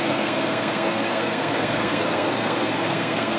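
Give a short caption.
New Holland 3550 AL combine harvester working through a barley crop, its six-cylinder Iveco/Fiat diesel engine and threshing machinery making a loud, steady drone with a held mid-pitched whine.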